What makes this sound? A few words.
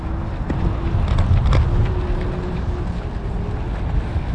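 electric scooter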